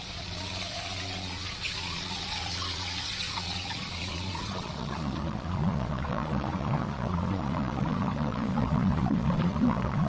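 A steady stream pouring down with a trickling hiss over a low hum. About halfway through the hiss gives way to a lower, rougher rushing noise that grows louder.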